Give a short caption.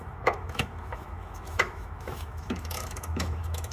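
Hand ratchet clicking and metal tools knocking in irregular short bursts as suspension nuts are cracked loose, over a low steady hum.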